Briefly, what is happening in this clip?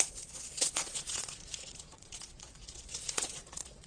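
Plastic and paper card packaging crinkling and tearing as trading cards are unwrapped and handled.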